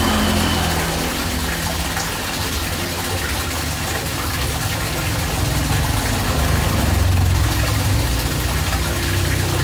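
Steady running-water noise of an aquarium's water circulation, over a low hum that grows louder about seven seconds in.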